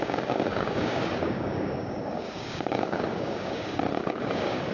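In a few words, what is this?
fireworks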